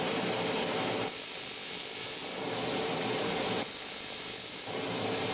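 Smoke evacuator's vacuum motor running steadily, its suction hose drawing air at the skin beside a fractional laser handpiece. Three times the hiss turns sharper and brighter for about a second.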